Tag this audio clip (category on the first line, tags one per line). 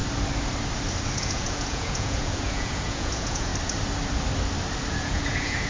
Soundscapes > Nature
Dendrophone
weather-data
raspberry-pi
sound-installation
data-to-sound
artistic-intervention
natural-soundscape
nature
modified-soundscape
field-recording
alice-holt-forest
soundscape
phenological-recording